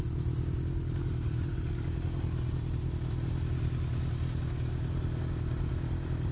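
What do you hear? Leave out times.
Honda CB1000R's inline-four engine idling steadily while the motorcycle waits at a stop.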